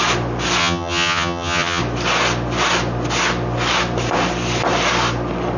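A cloth rag scrubbing back and forth on a wooden workbench top, about two strokes a second, wiping off black metal grinding dust. Two light knocks come a little past the middle, over a steady low hum.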